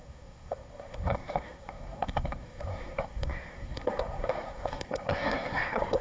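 Footsteps crunching over gravel and debris, with irregular sharp clicks and knocks starting about half a second in; the sharpest clicks come near the end.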